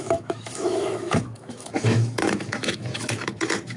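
Hands handling an Ajanta quartz wall clock's plastic case and battery compartment: a rapid, irregular series of sharp clicks and taps, thickest in the second half.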